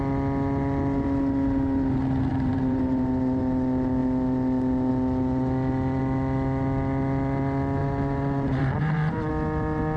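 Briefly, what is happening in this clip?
Yamaha MT-09 crossplane three-cylinder engine through a Black Widow aftermarket exhaust while riding.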